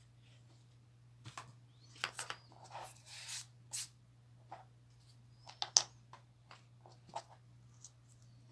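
Hands handling small craft pieces on a work table: scattered taps, clicks and short rustles, the sharpest click about five and a half seconds in, over a steady low hum.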